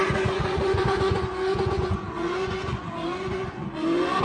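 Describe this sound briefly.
A car doing donuts: its engine is revved hard while the rear tyres screech.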